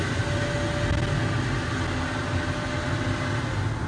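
Car driving along an unpaved road, heard from inside the cabin: a steady rumble of engine and tyre noise.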